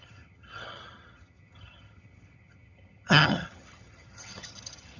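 A man breathing out, a soft exhale about half a second in, then a loud, sudden sigh about three seconds in that dies away quickly, followed by softer breathing.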